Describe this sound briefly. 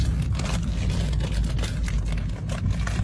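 Crisp packet crinkling and rustling as it is handled, with many irregular crackles, over a steady low rumble of the car.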